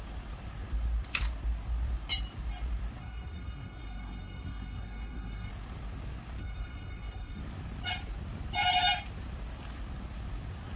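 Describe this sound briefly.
A steady low background rumble with a few short horn-like toots.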